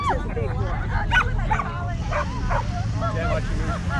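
A dog barking twice: a short arched yelp right at the start and a sharper bark about one and a half seconds in, over a steady low rumble.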